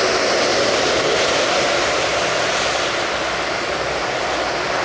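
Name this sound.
diesel multiple unit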